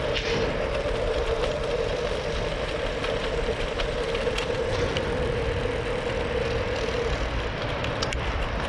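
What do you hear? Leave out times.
Steady wind and tyre noise from a Brompton folding bicycle ridden through a road tunnel, with low rumble of wind on the camera microphone.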